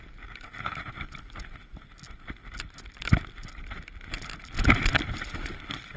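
Skis running through powder snow, with rushing wind and snow noise on a body-mounted action camera's microphone. A sharp knock comes about three seconds in, and a loud burst of rushing and thumping about four and a half seconds in.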